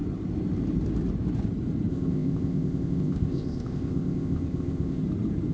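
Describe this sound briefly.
Steady low rumble inside the cabin of a Boeing 737-300, from its CFM56-3 engines and airflow.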